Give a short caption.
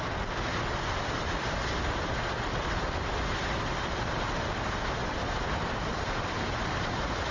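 Steady rush of wind on the microphone mixed with tyre and engine noise from a motorcycle riding along a wet road.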